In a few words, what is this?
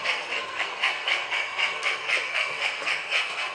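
model train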